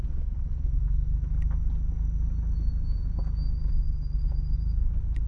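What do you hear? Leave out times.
Ford Bronco driving slowly over a gravel track with the top off: a steady low engine drone, with scattered sharp ticks from stones and the body over the rough ground.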